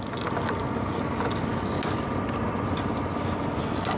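Steady wash of noise on a small fishing boat as a gill net loaded with fish is hauled aboard, with four short sharp knocks, the loudest about halfway through.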